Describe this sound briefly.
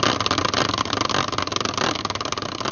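Hand-spun prize wheel made from a caster wheel on a metal bracket, whirring with rapid ticking as it spins. It slowly gets quieter.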